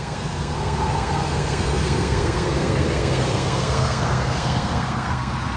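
Steady rush of a rain-swollen, muddy creek, with the low rumble of a passing vehicle that swells over the first few seconds and then fades.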